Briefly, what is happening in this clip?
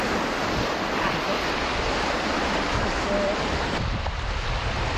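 Whitewater rapids of a river in spate rushing close by.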